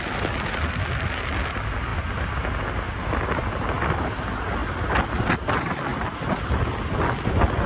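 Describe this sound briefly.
Wind rushing and buffeting over the microphone of a moving motorbike: a steady noisy rush with a low rumble underneath.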